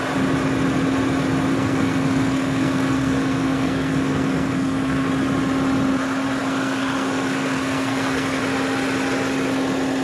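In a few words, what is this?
engine air intake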